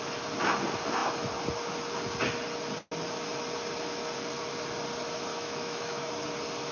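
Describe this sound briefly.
Dog blow dryer running steadily, a constant rushing of air with a steady whine.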